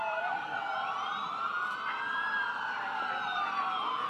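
Several emergency-vehicle sirens wailing at once, their pitches rising and falling slowly and crossing one another.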